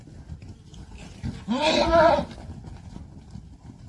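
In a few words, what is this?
horse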